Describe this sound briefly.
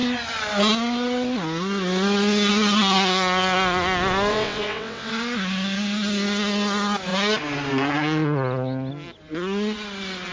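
Motor noise from a high-speed chase: an FPV racing quad's electric motors and a motocross bike's engine, the pitch rising and falling over and over with the throttle, with a few brief dips.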